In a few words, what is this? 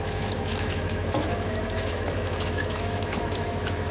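food wrapper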